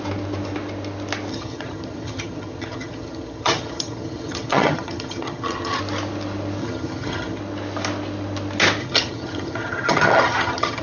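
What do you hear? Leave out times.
Plastic snap-fit clips of a Samsung NP300V5A laptop's bottom cover clicking and snapping loose as a metal pry tool is worked along the casing seam: about a dozen sharp clicks at uneven intervals, over a steady low hum.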